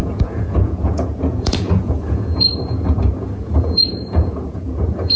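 Miele W1 front-loading washing machine in its wash cycle, its drum turning the wet load with a low rumble. About two seconds in there is one sharp click, followed by three short, high beeps from the touch control panel, evenly spaced about a second and a half apart.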